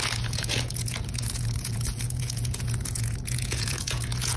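Foil wrapper of a Magic: The Gathering Jumpstart booster pack being torn and crinkled in the hands. The crinkling is strongest in the first second, then turns into fainter scattered crackles as the cards are handled.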